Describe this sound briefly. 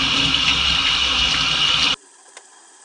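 Water from a sink spray head running steadily onto nickel mesh stretched on a wet wooden board, rinsing it as it is scrubbed.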